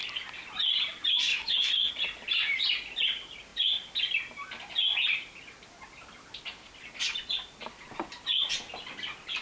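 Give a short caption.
Pet budgerigars chattering: bouts of rapid, short chirps and warbles with short pauses between them.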